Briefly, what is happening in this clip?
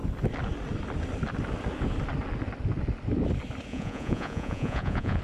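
Wind buffeting the microphone of a mountain bike riding fast down a dirt trail. Underneath are the rumble of knobby tyres on packed dirt and frequent short rattles and clicks from the bike over bumps.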